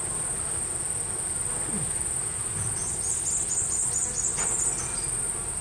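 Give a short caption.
Steady high-pitched insect chirring, with scattered sharp clicks and a few low thumps.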